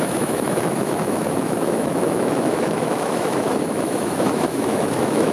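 Steady rush of the propellers and rotor wash of a DJI S1000 octocopter, picked up by the camera it carries, mixed with wind on the microphone. A thin, steady high whine sits above it.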